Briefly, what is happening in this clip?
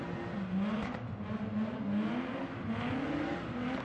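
Car engines revving hard during tandem drifting, pitch climbing and dropping over and over in quick pulses, with tyre noise underneath.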